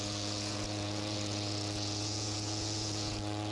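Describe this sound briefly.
Shindaiwa petrol brushcutter running at steady high revs, its nylon line cutting grass with a fluctuating hiss.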